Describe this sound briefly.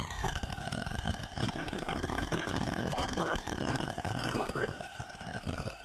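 Rally Plymouth Neon's four-cylinder engine run hard, heard from inside the car.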